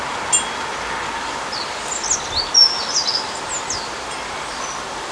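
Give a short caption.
Garden birds singing in clusters of short, high twittering phrases, with a single rising whistle.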